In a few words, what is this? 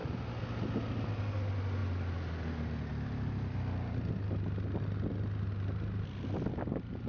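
ATV engine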